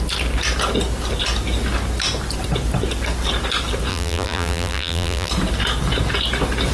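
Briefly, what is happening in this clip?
Close-miked eating of boiled seafood: soft chewing and mouth sounds, with scattered sharp clicks and crackles as crab shell is picked apart by hand.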